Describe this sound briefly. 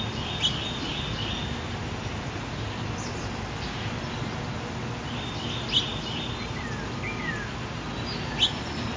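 Songbirds singing in the background.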